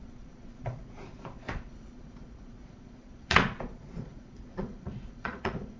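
Wooden puzzle pieces knocking and clacking against a wooden inset puzzle board and tabletop as they are handled and fitted in: a scatter of short knocks, the loudest a little past halfway.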